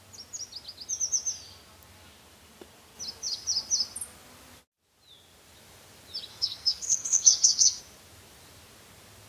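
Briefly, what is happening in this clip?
Red warbler (Cardellina rubra) singing.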